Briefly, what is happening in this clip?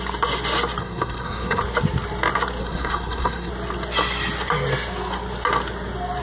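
A dog licking and sucking at a block of ice in a plastic bowl: irregular wet licking, with scattered clicks and knocks of ice against the plastic.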